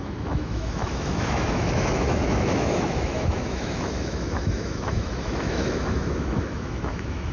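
Sea waves washing onto a pebble beach, the surf swelling to a peak about one and a half to two and a half seconds in, with wind rumbling on the microphone.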